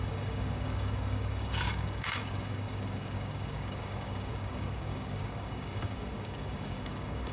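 Small brass clock-movement parts clinking into a stainless steel bowl, a short rattle and then a sharp double clink a couple of seconds in, with a few faint ticks of handling later. A steady low hum lies underneath.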